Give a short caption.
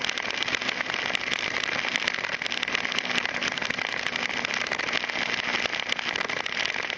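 Motorcycle cruising at a steady speed: a low, even engine hum under a constant rush of wind and road noise.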